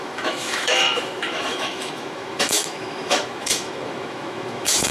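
A few sharp metal clicks and clinks on the steel bracket. Near the end a welding arc strikes up with a loud, steady hiss as the next short stitch weld is laid.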